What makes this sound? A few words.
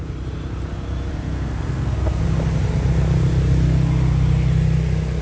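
vehicle engine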